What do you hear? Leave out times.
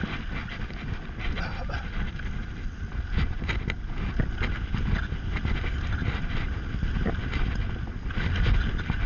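Mountain bike descending a dirt forest singletrack at speed: wind buffeting the camera microphone over the steady rumble of the tyres on the trail.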